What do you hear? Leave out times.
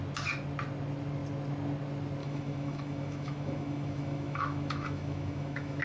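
Metal spoon clicking and scraping against a frying pan and a dry cannelloni tube as minced-meat filling is spooned into the pasta: a few short sharp clicks.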